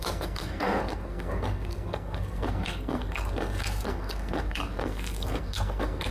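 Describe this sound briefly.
Close-miked mouth sounds of a person eating mutton curry and rice by hand: chewing and biting, with many short sharp clicks and a few louder noisy bursts.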